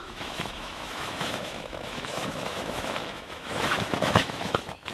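Fabric rustling as gear is stuffed by hand into a cloth stuff sack, with louder, sharper rustles about four seconds in.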